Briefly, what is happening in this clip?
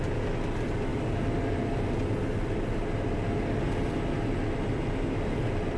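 John Deere 9500 combine running while harvesting, its diesel engine and threshing machinery making a loud, steady rumble.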